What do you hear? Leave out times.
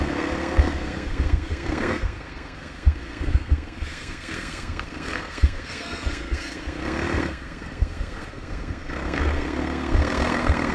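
Dirt bike engine revving up and down as the bike is ridden hard along a rough trail, with a heavy low rumble and clatter from the ground.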